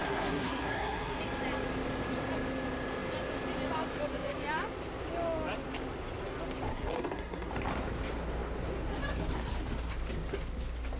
Bad Vilbel, Germany - Urban Train in the Frankfurt area
Frankfurt, Bad Vilbel Sud
Train arrival outside sound, entering the train and departing within the train.
Recorded with Zoom H6, Zoom Shotgun SGH-6 with wind muffler.